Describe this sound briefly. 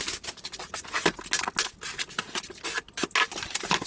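Cardboard and plastic packaging being handled: an irregular run of short crackles, scrapes and knocks as plastic wrap rustles, a utility knife cuts the packing straps and cardboard box flaps are pulled open.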